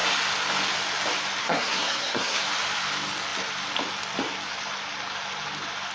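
Diced raw banana and masala sizzling in oil in a non-stick pan as a wooden spatula stirs them, with a few sharp clicks of the spatula against the pan.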